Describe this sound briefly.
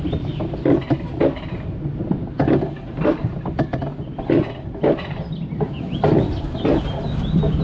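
Alpine coaster sled running along its steel rail track.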